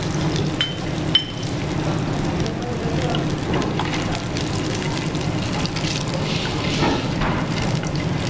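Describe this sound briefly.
Sliced onions and coconut flakes sizzling steadily in hot coconut oil in a frying pan, with a few clicks of the spatula against the pan as they are stirred.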